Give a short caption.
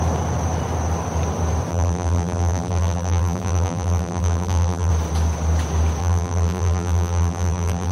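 Insects trilling in one steady high-pitched chorus, over a low pulsing hum and a few faint ticks.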